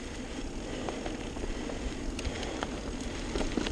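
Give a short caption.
Mountain bike rolling down a rocky dirt trail: tyres running over dirt and loose stones with frequent clicks and rattles from the bike, and wind rumble on the microphone.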